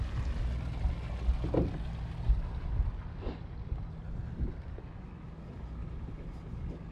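Wind buffeting the microphone as a steady low rumble, with a few short squeaks about one and three seconds in.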